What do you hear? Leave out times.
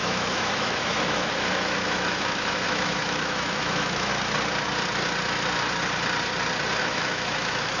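Wood-Mizer LT10 portable band sawmill running steadily, its small engine driving the band blade through a sweet gum log.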